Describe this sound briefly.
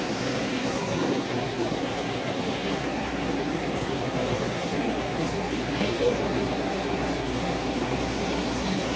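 Steady rumble of laundromat washers and dryers running.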